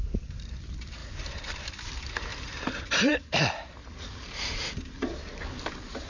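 A person coughs twice in quick succession about three seconds in, over the steady rumble and light rattle of a mountain bike rolling along a dirt trail.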